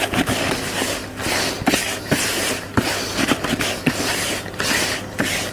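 A hand mixing damp method-feeder groundbait in a plastic bucket: a crumbly rustle and squish with irregular soft clicks and knocks as the mix is rubbed and pressed against the bucket. The moistened groundbait is being worked until it starts to bind.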